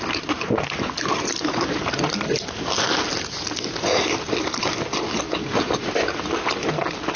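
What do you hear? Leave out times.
Close-miked biting and chewing of a crisp pastry, its crust crunching and crackling in quick irregular clicks.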